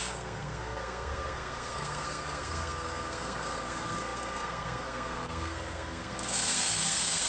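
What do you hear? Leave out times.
Roasted coffee beans pouring and rattling.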